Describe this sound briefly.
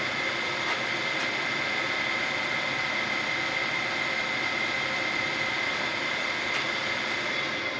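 Wood lathe turning a spindle blank while a hand-held turning tool cuts it: a loud hiss of cutting, broken into short strokes as the tool meets and leaves the wood, over the lathe's steady whine.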